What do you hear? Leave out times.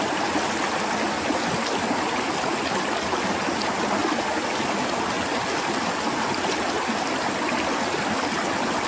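Water rushing steadily: an even hiss with no pauses and no change in level.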